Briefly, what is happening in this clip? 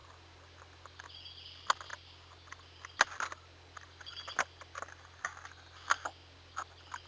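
Plastic packaging being handled: a clear plastic bag and a clear plastic blister box crinkle and rustle.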